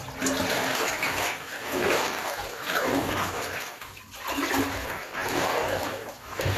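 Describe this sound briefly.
Wellington boots wading through ankle-deep water, sloshing and splashing in uneven surges with each stride.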